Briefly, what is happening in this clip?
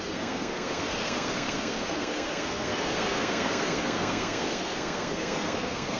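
Wind blowing steadily through a grass field.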